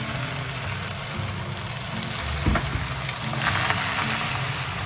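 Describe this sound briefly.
Food frying in a hot oiled pan.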